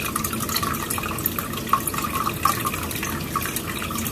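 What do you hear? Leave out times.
Aquarium filter circulating water: a steady trickle and splash of falling water with a constant patter of small drips and bubbles.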